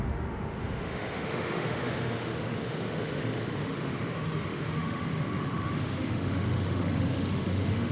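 Distant jet airliner engines running, a steady rumble with a faint whine through the middle, and a gust of wind thumping the microphone just after the start.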